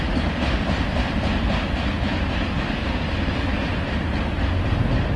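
Freight train's covered hopper wagons rolling away over the rails: a steady rumble of steel wheels with a faint, regular clickety-clack at the rail joints.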